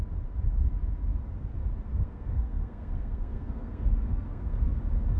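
Strong blizzard wind buffeting the microphone: a loud, gusty low rumble that rises and falls.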